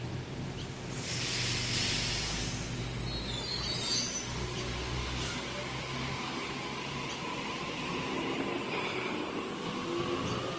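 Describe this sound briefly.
Sydney Trains double-deck electric train at a platform, humming steadily.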